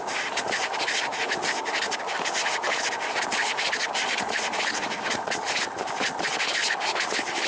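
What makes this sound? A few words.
footsteps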